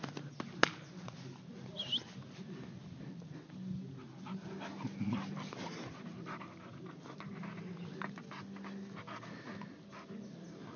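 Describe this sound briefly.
American Pit Bull Terrier puppy panting and mouthing a hand during play, with small ticks and rustles.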